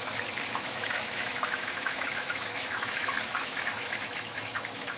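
Whole snapper deep-frying in hot oil in a wok: a steady sizzle with small scattered crackles. The fish is in its last minutes of frying and is basically cooked.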